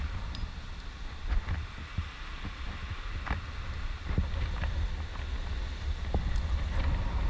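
Wind buffeting the microphone in a steady low rumble, with scattered small clicks and scuffs of a climber's hands and gear on the rock.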